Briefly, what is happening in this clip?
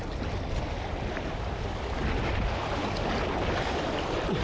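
Sea waves washing and surging over shoreline rocks, with wind buffeting the microphone.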